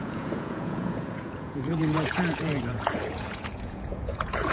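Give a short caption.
A large drum splashing at the water's surface beside a boat hull.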